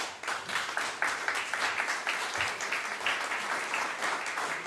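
Audience applauding. The clapping breaks out all at once and holds steady.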